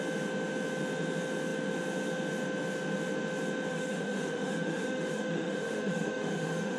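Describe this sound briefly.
Steady whirring hum with an even hiss from an airbrushing setup: a spray booth's extraction fan running while the airbrush sprays.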